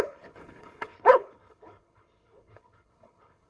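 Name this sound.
dog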